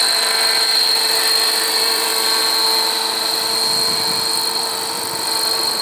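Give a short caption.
600-size radio-controlled scale Bell 212 helicopter in flight.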